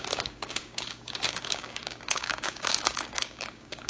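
A thin clear plastic packet crinkling and crackling irregularly as fingers twist and pull at it, trying to tear it open by hand.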